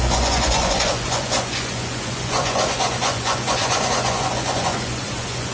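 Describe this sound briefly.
Paintbrush scrubbing oil paint onto canvas while blocking in a loose underpainting: three runs of quick, scratchy strokes.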